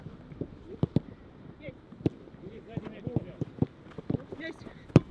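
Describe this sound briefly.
Footfalls of football players running and skipping over a grass pitch in a warm-up drill: irregular sharp steps, some much louder than others, with faint voices in the background.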